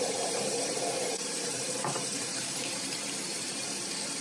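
Cold-water tap running steadily into a sink, with a few brief splashes as water is patted onto the face.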